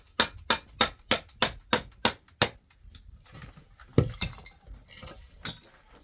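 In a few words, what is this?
knocking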